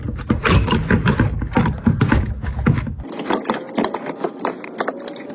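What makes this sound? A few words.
aerosol spray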